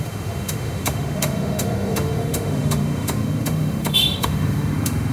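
Cleaver chopping crispy roast pork on a wooden chopping block, a quick run of about a dozen sharp chops at roughly three a second. Under it runs the steady low hum of an idling vehicle engine.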